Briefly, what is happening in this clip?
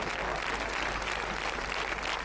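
Large audience applauding.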